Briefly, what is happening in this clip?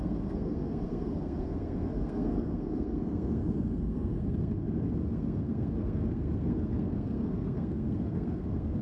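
Boeing 737's CFM56 turbofan engines running at high thrust for take-off. A high whine holds.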